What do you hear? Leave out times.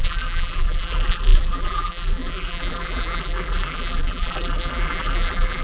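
Wind rumbling on an action camera's microphone, with seawater sloshing and splashing close by as the camera rides at water level.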